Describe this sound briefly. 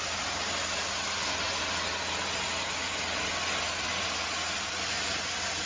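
High-pressure water jet hissing steadily, with a motor's steady hum underneath in stretches. The sound changes abruptly several times.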